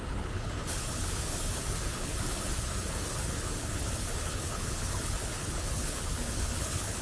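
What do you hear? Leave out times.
Compressed-air gun hissing in bursts.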